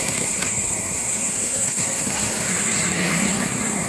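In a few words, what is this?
vehicle engine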